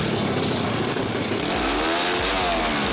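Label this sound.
motorcycle engine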